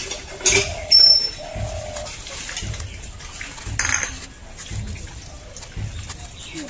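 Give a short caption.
Curved knife slicing and peeling a brinjal over a steel bowl: soft cuts with a few sharp clicks.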